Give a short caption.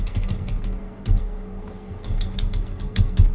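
Typing on a computer keyboard.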